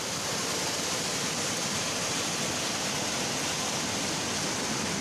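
Muddy flash-flood torrent rushing over rocks down a hillside stream bed: a steady, loud rush of water.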